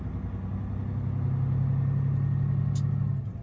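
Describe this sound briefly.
Semi truck's diesel engine heard from inside the cab while driving, a steady low drone whose pitch steps up and down, with three brief dips where the engine note drops away and comes back.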